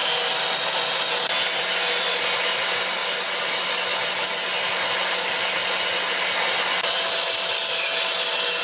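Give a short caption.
Ryobi 405 mm scroll saw running with a steady hum as it cuts a wooden board.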